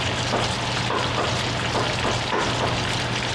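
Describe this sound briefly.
Sliced onions in oil sizzling in a nonstick pan as it heats up: a steady light hiss with scattered crackles and pops.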